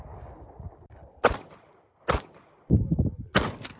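Three single gunshots, the gaps between them about a second and a bit longer.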